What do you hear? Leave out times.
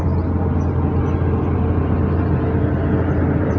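Steady low outdoor rumble, even and unchanging, with a faint steady hum in it.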